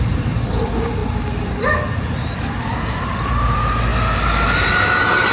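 Traxxas Stampede 4x4 RC truck with a Castle 1512 2650kv brushless motor on 4S making a full-speed pass: its high motor whine climbs in pitch and loudness over the last few seconds and is loudest as it passes close at the very end.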